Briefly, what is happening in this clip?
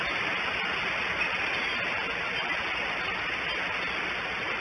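Steady hiss of rain falling around the nest on the outdoor nest-cam microphone, even throughout, with a few faint ticks.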